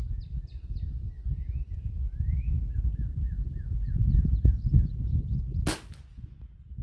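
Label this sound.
rifle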